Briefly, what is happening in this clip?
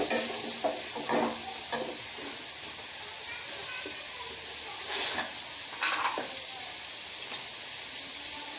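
Sliced onions and dried red chillies sizzling in oil in a nonstick pan, stirred with a wooden spatula: quick scraping strokes over a steady hiss.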